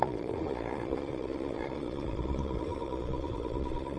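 Steady hum of a battery-powered bait-bucket aerator pump, with a low rumble swelling and fading about two to three seconds in.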